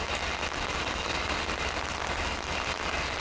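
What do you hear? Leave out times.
Steady rain falling, with many sharp drips and patters spread through it.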